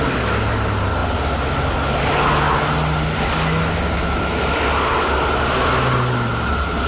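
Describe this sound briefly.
Road traffic heard while cycling: cars and trucks passing with rising and falling engine hum over a steady low rumble.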